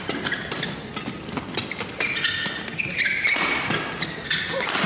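Badminton rally: rackets striking the shuttlecock in sharp, quick hits back and forth, with shoes squeaking on the court floor as the players move.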